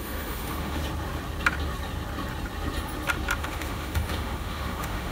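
A few faint, scattered clicks and taps as an HDMI cable plug is fitted into the back of a set-top box and the box is handled.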